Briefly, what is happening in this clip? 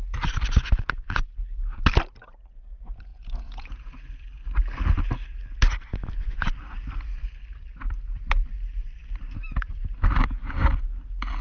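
Sea water splashing and gurgling around an action camera as it is dunked in and out of small waves.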